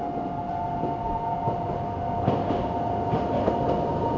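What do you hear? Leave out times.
Tokyo Sakura Tram (Toei Arakawa Line) streetcar passing over a level crossing.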